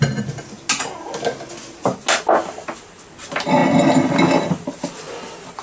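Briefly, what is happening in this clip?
A small milling machine, a Proxxon FF 230, being set down on a granite slab and shifted into position.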